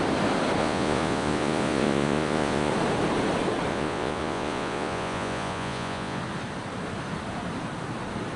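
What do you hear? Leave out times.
Small ocean waves breaking and washing up a sandy beach.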